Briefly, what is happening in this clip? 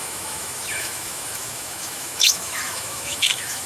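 Insects buzzing and chirping.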